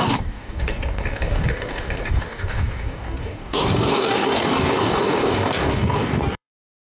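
Plastic wheels of a large toy car rolling and rattling over a hard marble floor as it is pushed along, a rough rumble with small clicks that grows louder about three and a half seconds in and cuts off suddenly near the end.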